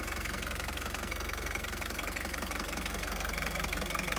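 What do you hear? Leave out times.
Yacht's inboard marine diesel engine starting: a few faint clicks.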